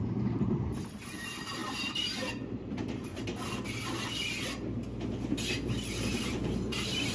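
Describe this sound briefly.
Diesel locomotive running close by, a steady low engine drone, with a stretch of clanking and knocking from the train rolling past.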